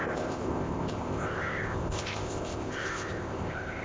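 A crow cawing three times, about a second and a half apart, with short crackles of footsteps through undergrowth near the middle.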